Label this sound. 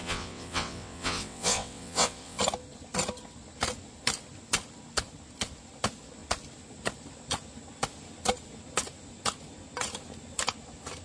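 knocking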